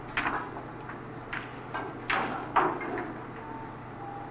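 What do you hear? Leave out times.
Snooker balls clicking: the cue tip striking the cue ball and the balls knocking together as shots are played and a red is potted.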